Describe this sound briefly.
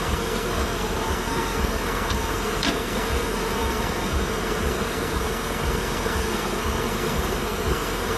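Steady buzzing of a large number of honey bees flying around open hive boxes. A few sharp knocks from hive boxes being handled break through it.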